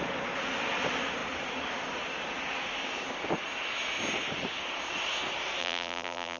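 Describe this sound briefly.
Boeing 737-700's CFM56-7B turbofans at takeoff power as the jet rolls, lifts off and climbs out overhead.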